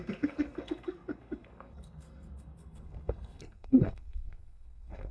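Liquid glugging in quick, even pulses as it is poured from a bottle into a plastic cup, then a loud gulp about four seconds in as it is drunk.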